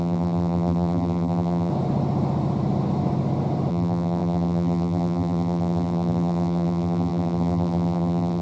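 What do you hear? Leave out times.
Underfloor MAN D2876 straight-six diesel engine of a Class 769 bi-mode train, heard inside the coach it is fitted to, running with a steady drone while the train is under way. Wheel and rail noise run under it.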